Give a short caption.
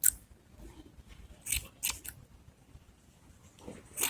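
Hand scissors snipping hair in short, crisp snips.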